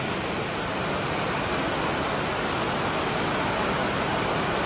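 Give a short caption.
Steady rain falling, an even, dense hiss that swells a little now and then.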